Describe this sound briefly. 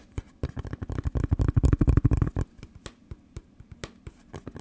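Close-miked rhythmic tapping.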